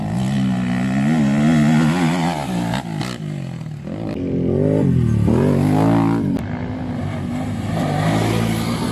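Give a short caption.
Racing quad bikes (sport ATVs) on a dirt track, their engines revving hard and easing off again and again as they accelerate, shift and brake.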